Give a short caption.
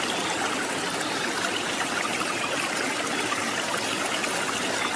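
A shallow river flowing steadily over rocks and boulders: a constant, even rush of running water.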